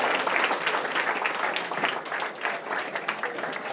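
An audience clapping, the applause slowly thinning out as fewer hands keep going.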